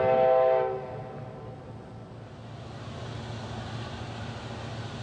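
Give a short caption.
Kansas City Southern diesel locomotive's air horn sounding the grade-crossing signal, long, long, short, long.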